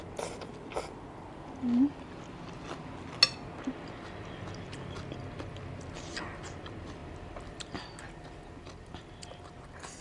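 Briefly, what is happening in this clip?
Close-up eating sounds from a bowl of chicken noodle soup with bitter melon: chewing and biting with scattered small clicks.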